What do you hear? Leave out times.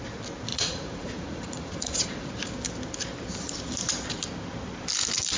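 A metal weeding pick picking and peeling pieces of adhesive-backed foil off its paper liner.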